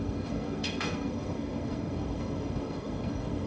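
Two light clicks of cutlery against a plate, close together about half a second in, over a steady low hum.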